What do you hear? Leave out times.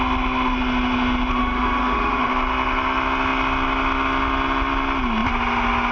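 2013 Yamaha R6's inline-four engine running at a steady pitch while the motorcycle cruises, with wind noise underneath.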